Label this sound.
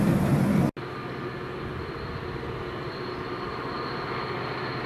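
freight train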